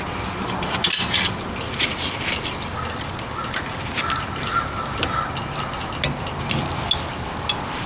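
Scattered metal clicks and clinks of pliers and brake parts handled at a car's rear brake caliper, with two louder clattering clusters, one early and one near the end. A steady low hum starts abruptly just before the end.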